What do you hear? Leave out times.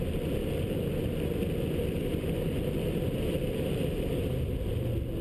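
The BMW 1 Series M Coupe's twin-turbocharged inline-six running hard at speed, heard from inside the cabin along with steady road and wind noise.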